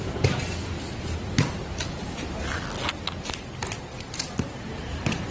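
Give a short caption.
A dozen or so sharp clicks and snaps at irregular intervals.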